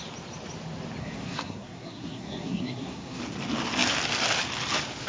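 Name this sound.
clothing rustle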